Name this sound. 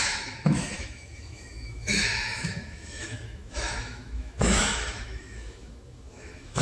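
breathing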